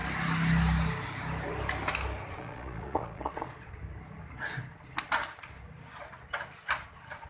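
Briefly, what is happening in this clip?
A brush scrubbing the finned cylinder block and cylinder head of a Honda Spacy scooter engine in a metal parts tray, with many scattered clicks and knocks of the metal parts against the tray and spells of scratchy scrubbing.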